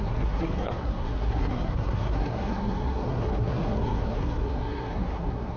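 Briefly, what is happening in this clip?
Steady low rumble of engine and tyre noise inside the cab of a Bailey Adamo motorhome driving along a country road.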